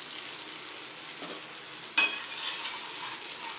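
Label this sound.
spatula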